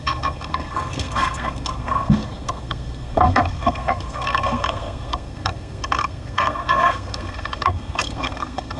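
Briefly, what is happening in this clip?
Hand winch of a large arbalest siege crossbow turned by its pegs to draw the bow: an irregular run of ratchet-like clicks and creaks.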